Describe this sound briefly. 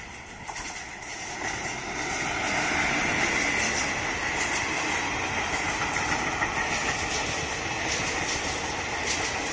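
Electric-hauled Indian Railways passenger train passing close at speed.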